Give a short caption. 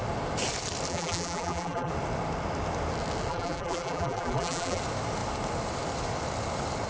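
Canister gas stove burning under a frying pan of sausages and fries that are sizzling: a steady hiss, with a few short louder surges of hiss.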